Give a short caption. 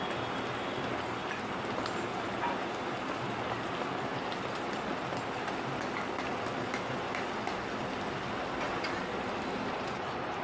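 Pav bhaji bubbling and sizzling on a hot griddle (tawa) with butter melting in, a steady crackling hiss.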